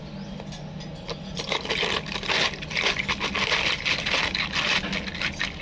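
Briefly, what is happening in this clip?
Thick mocha mixture poured from a measuring jug over a plastic cup packed with crushed ice.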